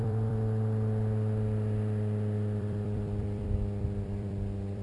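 2.0-litre Volkswagen Golf four-cylinder engine through a straight-pipe exhaust with a cold air intake, holding steady revs as a constant, even drone.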